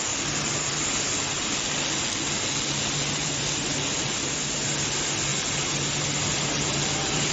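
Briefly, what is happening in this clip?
Robotic MIG welding arc, wire-fed, running a long continuous seam on heavy steel: a steady hiss and crackle with a low hum underneath.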